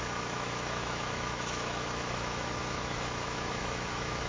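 A steady engine-like mechanical hum, with a faint click about two seconds in.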